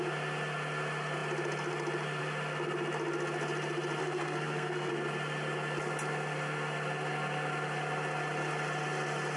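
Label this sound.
lathe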